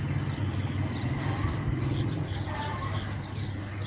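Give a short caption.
Outdoor background: a steady low rumble with faint scattered bird chirps.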